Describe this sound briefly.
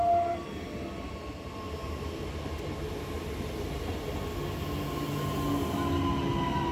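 Newag Impuls 2 (31WEbb) electric multiple unit running into the station with rail rumble and an electric whine.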